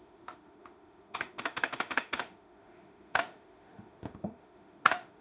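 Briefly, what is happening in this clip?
Computer keyboard keys being pressed.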